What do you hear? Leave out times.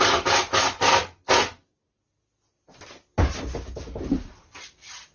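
Abrasive rubbing on a painted wooden sign.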